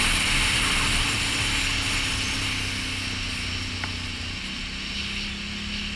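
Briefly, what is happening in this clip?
2016 Can-Am Renegade 850 ATV's V-twin engine with a Yoshimura exhaust, revving up and down again and again as it is ridden fast.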